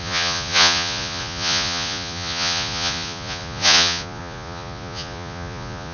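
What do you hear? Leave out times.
Leaves and forest undergrowth rustling as someone pushes through the plants on foot.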